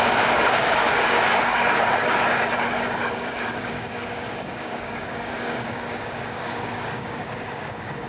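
Crawler crane's diesel engine running with a steady hum while it lowers a sailing yacht in slings, loudest for the first couple of seconds and then easing off.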